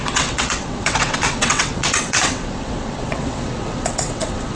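Typing on a computer keyboard: a quick run of key clicks, ending in a louder keystroke about two and a half seconds in, then a few faint clicks.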